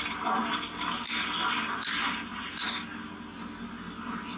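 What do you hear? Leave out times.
Metal teaspoon in a ceramic cup of milky coffee.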